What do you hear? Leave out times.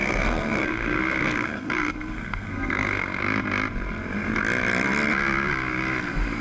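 Onboard sound of a 450cc racing quad's single-cylinder four-stroke engine revving up and down again and again as it is ridden hard around a motocross track, with wind rushing over the camera and scattered knocks from the bumps.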